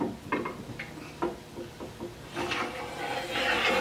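Lathe banjo set down on the metal lathe bed with a few short knocks, then slid along the freshly lubricated bed ways in a louder scraping rub that builds over the second half.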